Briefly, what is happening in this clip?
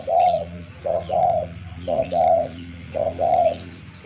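Spotted dove (tekukur) cooing over and over, used as a lure call.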